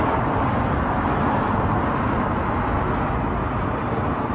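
Steady outdoor city noise picked up on a phone microphone: an even rushing hiss and rumble with no distinct events.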